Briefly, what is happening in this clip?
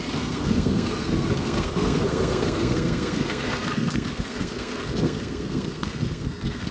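Wind buffeting the microphone of a camera moving along with an electric unicycle.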